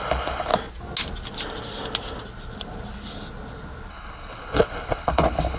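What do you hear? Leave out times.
Small hard clicks and light rubbing as a DJI Osmo Action 5 Pro action camera is handled in its protective frame.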